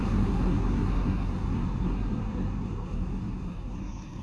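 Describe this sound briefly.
JCB 3DX Super backhoe loader's four-cylinder diesel engine running and revving up again and again as the front loader bucket digs and lifts soil.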